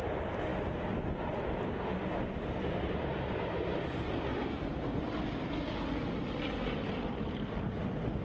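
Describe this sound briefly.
Aircraft engine noise as a fixed-wing aircraft flies past, a loud, steady sound whose tone sweeps slowly down and back up over the pass.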